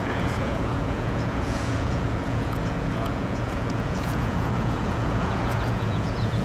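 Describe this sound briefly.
Steady low outdoor rumble and hum, with faint, indistinct voices in the distance.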